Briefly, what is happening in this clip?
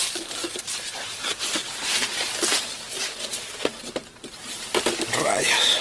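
Footsteps scrambling uphill through dense brush, with leaves rustling and twigs and dry stems cracking and crunching in irregular snaps.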